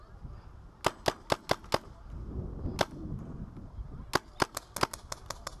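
Magazine-fed paintball marker firing: a quick burst of about five shots, a single shot, then a rapid string of about ten shots.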